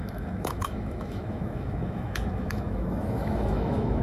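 Small hand-handling noises on a motorcycle clutch master cylinder reservoir as its cover and rubber diaphragm come off: a few light clicks, two close together near the start and two more past the middle, over faint background hiss.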